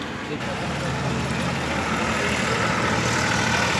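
A road vehicle's engine running close by, growing louder over the first few seconds, with low voices in the background.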